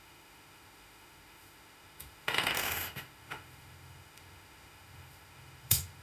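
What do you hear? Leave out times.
Plastic K'nex pieces being handled and fitted together, otherwise near silence.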